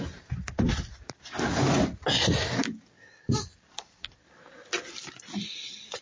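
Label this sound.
handling noise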